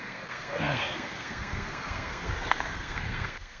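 Steady rush of a stream and waterfall, with footsteps and handling noise as someone scrambles over loose rocks and dry reeds; a single sharp click a little before three seconds in.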